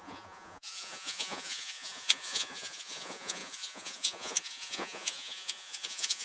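Blue plastic trim removal tool prying at a van's rear-door trim, giving a run of sharp, irregular plastic clicks and light crackles. The clicks start abruptly about half a second in and stop just before the end.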